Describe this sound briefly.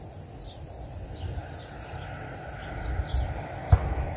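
Insects chirping steadily in dry grass, with a rapid run of short high chirps and a thin high buzz behind them.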